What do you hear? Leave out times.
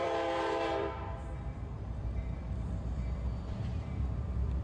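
Diesel freight locomotive's air horn sounding four blasts.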